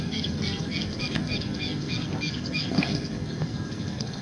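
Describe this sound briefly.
Outdoor animal calls at dusk.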